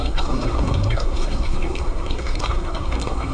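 A thin stream of hot water from a gooseneck kettle pours onto coffee grounds in a paper-filter pour-over dripper, with coffee dripping through into the glass server below. It is a soft, steady trickle sprinkled with small drips, during a pulse pour of the brew.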